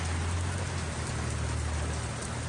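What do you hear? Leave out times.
Steady rain falling.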